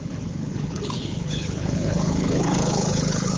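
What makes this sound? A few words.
motor vehicle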